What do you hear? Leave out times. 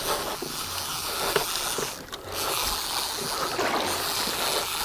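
Wind and sea noise on a small outrigger fishing boat.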